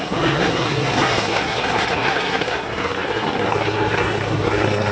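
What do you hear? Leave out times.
Douglas EA-1E Skyraider's Wright R-3350 radial engine and propeller running hard as the plane climbs out and flies overhead: a loud, steady, deep drone.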